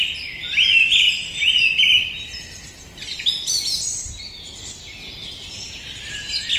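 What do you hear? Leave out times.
Birds singing and chirping in repeated phrases of quick high notes, over a faint steady background hiss.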